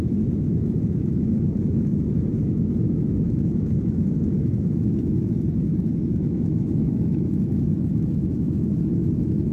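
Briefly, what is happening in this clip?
A Boeing 737's jet engines at takeoff thrust, heard from inside the passenger cabin: a loud, steady low rumble through the takeoff roll and climb-out.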